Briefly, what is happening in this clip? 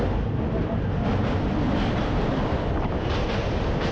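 Express passenger train running at speed, heard from aboard a sleeper-class coach: a steady loud rush of wheel and track noise with repeated knocks of the wheels over the rails.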